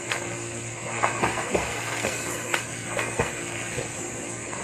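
Light, irregular splashing of a swimmer's arm strokes and flutter kick in a pool.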